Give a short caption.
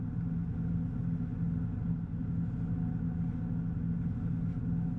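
Tige 22ve wake boat's inboard engine running steadily under load, a constant low drone, held at about 12 mph by its Perfect Pass speed control with 500 pounds of rear ballast.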